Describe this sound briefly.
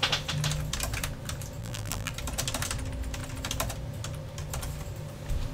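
Computer keyboard typing.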